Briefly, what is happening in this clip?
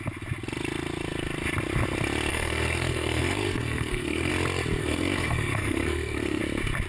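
Kawasaki KLX110 pit bike's small air-cooled four-stroke single-cylinder engine running under riding load, its revs rising and falling as the throttle comes on and off. Frequent knocks and rattles sound throughout.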